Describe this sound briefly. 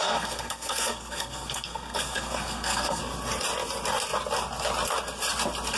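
A spatula scraping and knocking against a glass mixing bowl of frosting, with scattered clinks and taps of utensils and small items set down on a countertop. Several louder knocks stand out among the light clatter.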